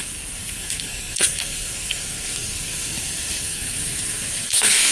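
Homemade wooden marble gun: a few light clicks of handling and cocking, then one loud, sharp shot near the end that dies away within about half a second.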